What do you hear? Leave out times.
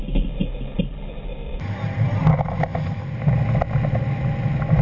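Cigarette Cafe Racer powerboat's engines running steadily at speed, with wind and rushing water on the open deck.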